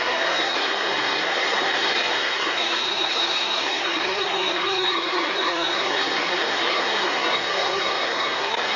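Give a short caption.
McDonnell Douglas MD-11F freighter's jet engines running at low taxi power.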